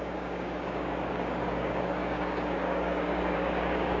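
Steady background noise with a low electrical hum running under it, growing slightly louder over the few seconds.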